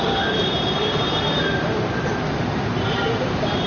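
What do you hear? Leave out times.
Steady road traffic noise with vehicle horns sounding several times.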